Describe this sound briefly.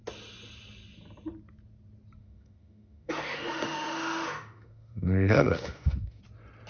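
FoodSaver V4880 countertop vacuum sealer finishing its heat-seal cycle: a low steady hum.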